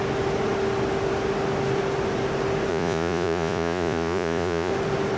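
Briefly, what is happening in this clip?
Steady machinery hum of a large industrial hall, a constant mid-pitched drone over an even rushing noise that does not change.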